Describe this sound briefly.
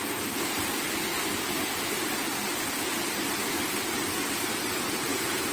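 Waterfall pouring steadily onto rocks, an even, unbroken hiss of falling water.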